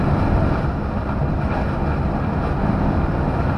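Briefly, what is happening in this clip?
Steady engine drone with tyre and wind noise inside a lorry cab cruising at motorway speed.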